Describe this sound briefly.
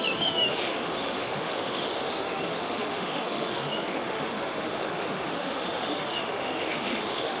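River ambience.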